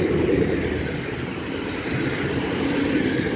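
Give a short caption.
Freight train hauled by a PKP ET22 electric locomotive passing through at speed with a string of flat wagons: the rumble swells as it approaches.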